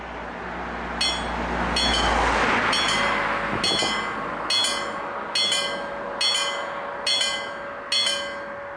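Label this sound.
crossing bell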